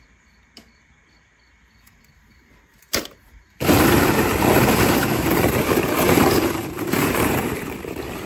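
Hollow plastic ball-pit balls rustling and clattering against each other as a hand digs through them. It starts about four seconds in, after a near-quiet stretch broken by a sharp click.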